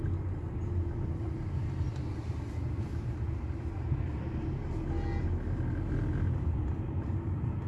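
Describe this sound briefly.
A car heard from inside its cabin while driving: a steady low rumble of engine and tyre noise.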